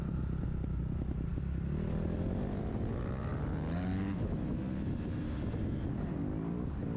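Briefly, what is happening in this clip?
Dirt bike engine running on the move, its revs climbing and dropping off several times as the bike accelerates through the gears, with wind rushing over the helmet-mounted microphone.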